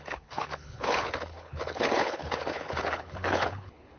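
Die-cast toy cars crashing and clattering together in a loud, irregular burst of knocks and crackle that starts suddenly and stops about four seconds in.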